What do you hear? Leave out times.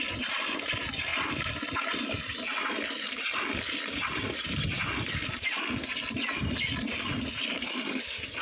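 Milk squirting into a steel pail as a water buffalo is milked by hand: a steady run of repeated short squirts, one after another.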